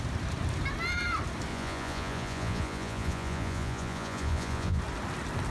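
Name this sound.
rain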